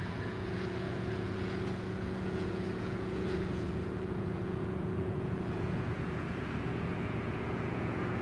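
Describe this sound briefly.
Diesel engine of the small passenger ferry No. 18 Wakato Maru running steadily.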